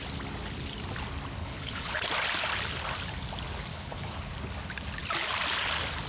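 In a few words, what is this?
waves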